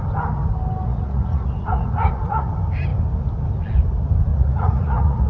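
Short animal calls, repeated in small clusters of two or three, over a steady low rumble.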